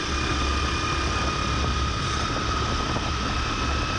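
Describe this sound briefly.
Motorbike engine running at a steady cruising speed, heard from the rider's seat, its pitch drifting only slightly, over a heavy low rumble of wind on the microphone.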